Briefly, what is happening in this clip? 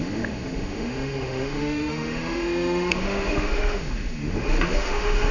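Jet ski engine pulling away and running at speed.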